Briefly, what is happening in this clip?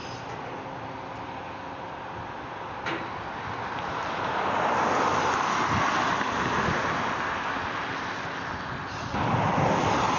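Road traffic passing, several vehicles swelling up and fading away one after another over a faint steady hum.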